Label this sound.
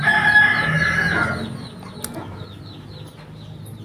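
rooster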